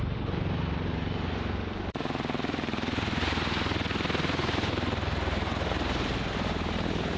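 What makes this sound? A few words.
helicopter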